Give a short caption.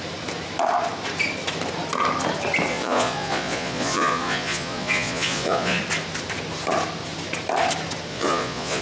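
Pickleball paddles striking a hard plastic pickleball back and forth in a rally.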